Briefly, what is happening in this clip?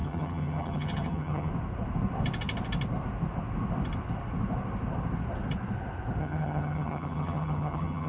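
Haruka airport express train running at speed, heard on board: a steady rumble from the running gear with frequent clicking and rattling.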